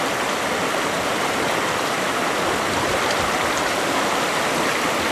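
Shallow creek running over rocks and small rapids: a steady rush of water.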